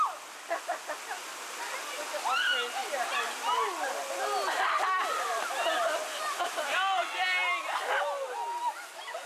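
Water rushing down a natural rock waterslide into a pool, under many overlapping voices of people shouting and laughing. The voices are densest in the middle and latter part.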